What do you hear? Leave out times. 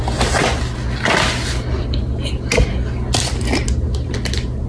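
Plastic crinkling and rustling in short spells.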